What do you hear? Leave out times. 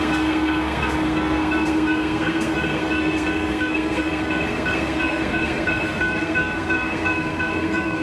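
Grade-crossing warning bells ringing in a steady repeating pattern while a CapMetro MetroRail Stadler GTW diesel multiple unit passes through the crossing.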